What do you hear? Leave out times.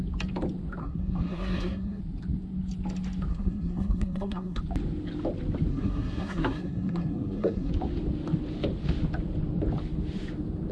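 Small boat's outboard motor running steadily at low speed.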